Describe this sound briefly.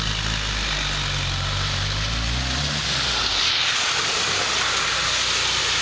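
Jeep Wrangler engines revving up and down several times as the Jeeps churn through mud, water and sand.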